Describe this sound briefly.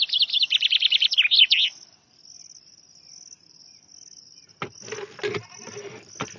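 Outdoor birdsong over an insect chirping steadily at a high pitch.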